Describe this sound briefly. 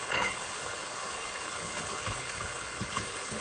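Chicken curry sizzling in a pan while it is stirred, a spatula clicking and scraping against the pan.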